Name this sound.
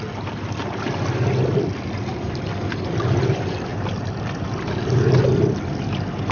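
water lapping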